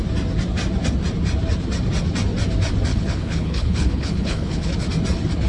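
A paintbrush stroking on a canvas in quick short strokes, several a second, with a brief pause near the end, over a faint steady low hum.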